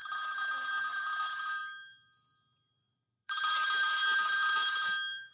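Telephone with a bell-type ring ringing twice, each ring about a second and a half long, with a pause between: an incoming call.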